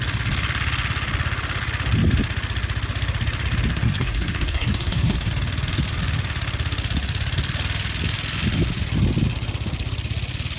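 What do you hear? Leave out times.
1959 Gravely Model L walk-behind tractor's single-cylinder engine running steadily under load as its snowblower attachment chews through deep snow, over a constant hiss. A few brief low surges come and go along the way.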